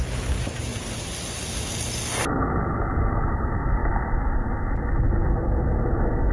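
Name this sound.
chemical reaction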